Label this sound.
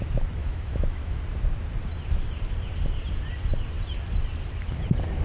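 turkey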